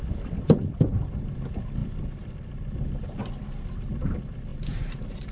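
Steady low wind rumble and water around a small aluminium boat while a crab pot rope is hauled in hand over hand, with two sharp knocks about half a second in and a few faint clicks later.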